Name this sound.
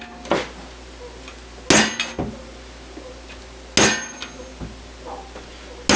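hammer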